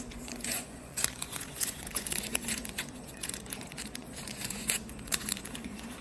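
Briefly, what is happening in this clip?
Scissors snipping through black plastic tape wrapped around a cardboard box. The tape crinkles and tears in many irregular sharp clicks and rustles.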